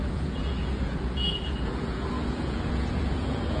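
Steady low rumble under an even hiss, with a brief high double tone about one and a half seconds in.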